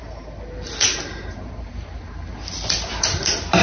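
Scissors cutting moleskin: one sharp snip about a second in, then a quick run of snips and clicks near the end, the loudest just before it closes.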